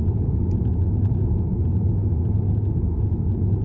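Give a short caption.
A car driving at steady speed: a continuous low rumble of engine and road noise, even in level throughout.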